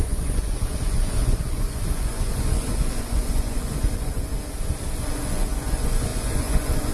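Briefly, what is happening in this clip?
Parrot AR.Drone 2.0 quadcopter's electric rotors whirring, several tones wavering in pitch as the motors change speed, over a heavy rumble of wind on the microphone.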